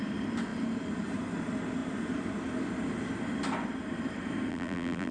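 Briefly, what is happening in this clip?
LPG-fed gas bhatti burner running under a large kadhai of milk, a loud, steady low rush of flame.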